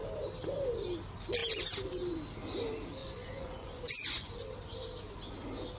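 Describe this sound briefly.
A silk moth caterpillar squealing each time it is squeezed.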